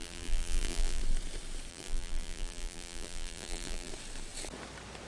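Hamburger patties sizzling on a gas grill's grates: a steady hiss with small crackles that drops quieter near the end.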